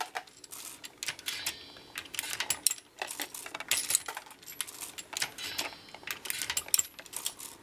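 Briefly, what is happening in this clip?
Lee Loadmaster progressive reloading press being cycled: a rapid run of metallic clicks, clacks and clinks from the ram stroke.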